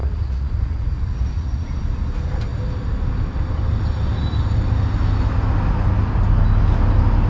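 Steady low rumble of street ambience, growing louder over the last couple of seconds as traffic noise builds.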